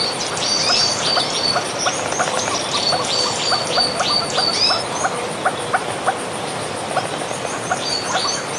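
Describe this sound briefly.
Flowing stream under a dense mixed chorus of dry-season West African woodland birds.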